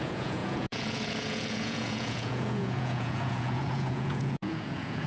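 Pickup truck engines running, heard in three short segments split by abrupt cuts; in the middle segment one engine holds a steady low drone.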